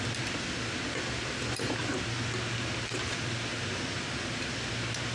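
A handful of small sharp clicks and light rustling of wires as wire-harness plastic connectors are handled and pressed onto the circuit board of a Coinco Mag bill validator, over a faint steady low hum.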